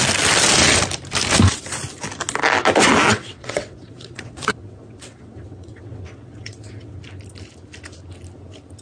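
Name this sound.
plastic packaging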